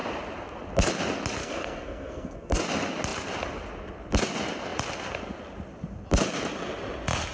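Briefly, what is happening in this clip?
Aerial fireworks bursting overhead.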